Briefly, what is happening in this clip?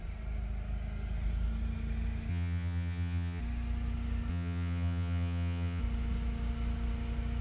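Diesel engines of a wheel loader and a firewood processor running steadily.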